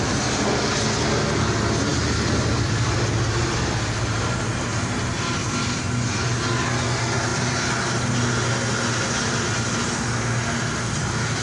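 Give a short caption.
Steady motor-vehicle rumble with a low hum, even throughout.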